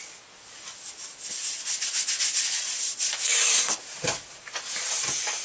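Handling noise from a hand-held camera: scraping and small clicks as fingers and fabric rub against the body and microphone. A louder, brief rustling burst comes about three and a half seconds in, followed by a low thump.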